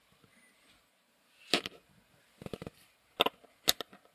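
A handful of light, sharp clicks and taps of small metal parts, the first about two seconds in: a watch movement being handled and clamped into a metal movement holder.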